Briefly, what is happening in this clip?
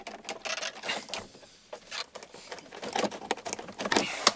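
Hands working at the plastic trim of a car's center console.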